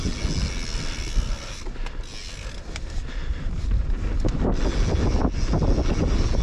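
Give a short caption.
Mountain bike riding fast down a dirt trail: wind buffeting the mic over a steady rush of tyres on dry, loose dirt, with frequent knocks and rattles from the bike over bumps.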